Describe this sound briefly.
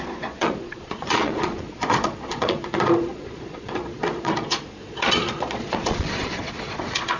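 Screwdriver turning out a graphics card's bracket screw and hands working the card loose in a steel PC case: irregular small metallic clicks, scrapes and knocks.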